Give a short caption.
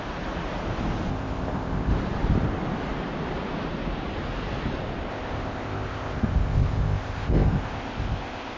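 Sea surf washing and breaking over shoreline rocks, a steady rushing wash.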